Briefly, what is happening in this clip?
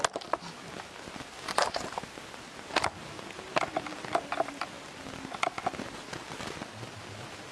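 A GoPro camera falling to the bottom of a deep well shaft, about 140 ft deep, heard from the camera itself.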